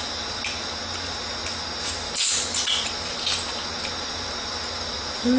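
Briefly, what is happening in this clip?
Close-up eating sounds of a person biting and chewing grilled giant freshwater prawn held in the hands: a few small clicks.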